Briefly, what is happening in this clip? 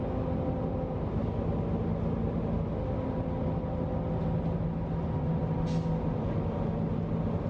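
Cummins L9 diesel engine and Allison B400R six-speed automatic transmission of a New Flyer XD40 transit bus, heard from inside the passenger cabin while the bus drives: a steady low drone whose pitch steps up and down a few times as the bus changes speed.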